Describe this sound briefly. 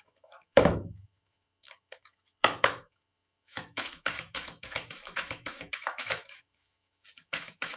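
A deck of Belline oracle cards being shuffled by hand: two sharp knocks early on.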